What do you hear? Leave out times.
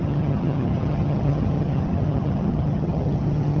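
Ocean surf breaking and washing up a sandy beach in a continuous rush.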